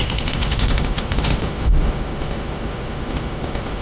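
Computer keyboard being typed on: a quick run of keystrokes at the start, then scattered single presses, over a steady low hum.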